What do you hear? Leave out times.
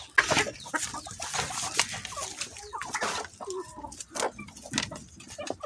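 Domestic chickens clucking in short calls while feeding, with many sharp taps of beaks pecking at feed in a plastic tray.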